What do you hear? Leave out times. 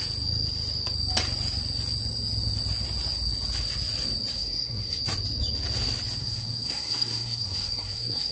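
Insects chirring steadily at a single high pitch, with a few sharp clicks scattered through.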